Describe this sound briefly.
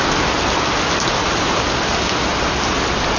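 Steady rain, an even hiss with scattered faint drop ticks, used as the masking track of a subliminal recording.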